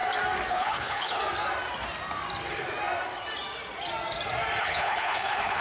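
A basketball bouncing on a hardwood gym floor during live play, under a mix of voices from players, coaches and spectators calling out.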